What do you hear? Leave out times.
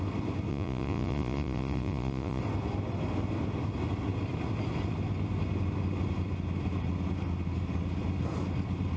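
Dirt modified race car's V8 engine, heard from inside the cockpit while racing, running loud at a fairly steady pitch with little rise and fall.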